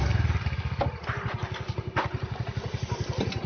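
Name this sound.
motorcycle engine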